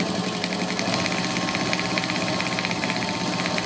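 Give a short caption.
Sewing machine running steadily at speed, stitching with a fast, even rhythm.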